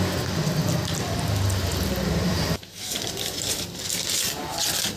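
A spatula stirring thick batter in a glass bowl, then, after a sudden break about three seconds in, paper muffin liners crinkling in short bursts as they are handled in a metal muffin tin.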